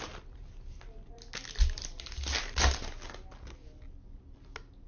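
Foil trading-card pack wrapper crinkling as it is picked up and torn open, in several short rustling bursts, the loudest tearing a little under three seconds in.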